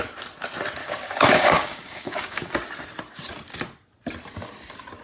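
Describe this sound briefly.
A cardboard-backed plastic blister pack being torn open by hand: irregular ripping of the cardboard backing and crinkling of the plastic blister.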